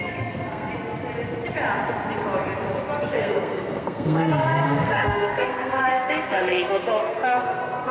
vienna, südbahnhof - vienna, suedbahnhof
cityscape vienna, in the south railwaystation, announcements, people - recorded summer 2007, nearfield stereo recordings
international city scapes - social ambiences and topographic field recordings